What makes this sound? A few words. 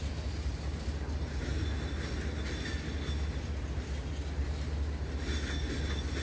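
train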